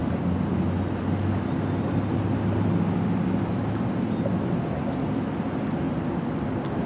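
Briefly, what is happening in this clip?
Steady low hum of distant motors across open water.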